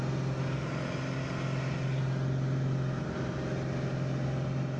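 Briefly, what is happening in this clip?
Single piston engine and propeller of a light high-wing aircraft droning steadily, heard from inside the cockpit.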